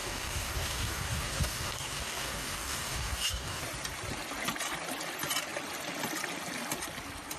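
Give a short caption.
Rushing water of a small waterfall as a steady hiss, with scattered sharp clicks and knocks of a steel shovel blade levered in a crack in the rock.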